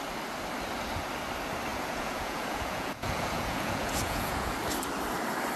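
Shallow, fast-flowing river rushing over rocks, a steady wash of water noise, with wind rumbling on the microphone.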